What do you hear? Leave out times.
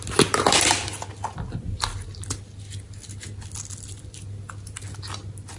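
Thin clear plastic slime containers crinkling and crackling as they are squeezed and slime and clay are peeled out of them. The sound comes in a few short bursts with quiet stretches between.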